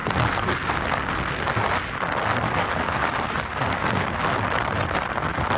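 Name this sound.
wind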